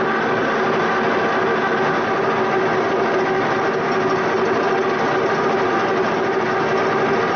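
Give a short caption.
Milling machine running a face mill across the flange of a cast iron exhaust manifold, resurfacing the warped mounting face: a steady machining hum with several held tones, unbroken throughout.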